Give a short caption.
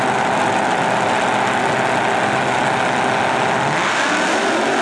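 Loud drag-race car engines revving and held at high rpm during burnouts, heard in a few separate takes that change abruptly.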